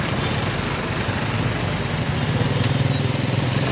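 Motorcycle engine running steadily at low speed, heard from the rider's seat, over the noise of street traffic.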